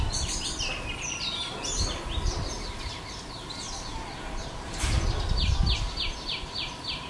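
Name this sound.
bird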